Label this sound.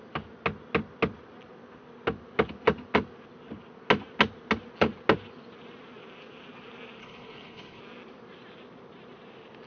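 honeybees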